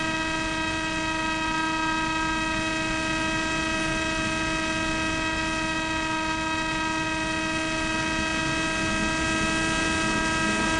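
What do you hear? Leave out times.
The electric motor and propeller of an AXN Floater RC plane run at steady throttle: a constant high whine with even overtones over a rush of air noise, heard from the onboard camera.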